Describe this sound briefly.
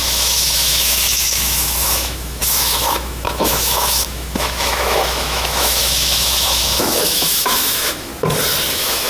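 A hot electric shoemaker's iron sliding over hot cork filler in a shoe's footbed, smoothing it down: a soft hissing and rubbing with a few small clicks.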